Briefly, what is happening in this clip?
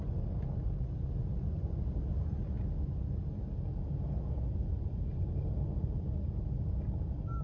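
Steady low rumble of a car driving on a snow-packed road, heard from inside the cabin: engine and tyre noise.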